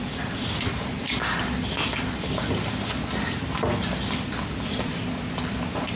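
Children chewing chicken nuggets with soft mouth sounds, and a few sharp hand claps, the loudest about three and a half seconds in.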